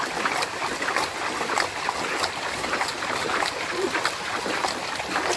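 Paddles of a racing longboat crew dipping and splashing in the water in repeated strokes, with wind rushing on the microphone.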